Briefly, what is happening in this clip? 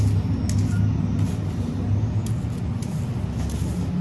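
A steady low rumble, with faint scattered taps and scrapes of a foam paintbrush being dabbed on a paper plate of paint and on a pumpkin.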